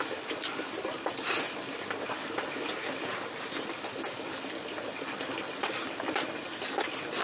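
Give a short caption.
Kitchen sounds.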